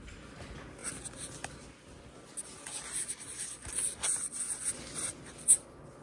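Handling noise on a hand-held phone: quiet scratchy rubbing and rustling in short irregular bursts, with a sharper click about five and a half seconds in.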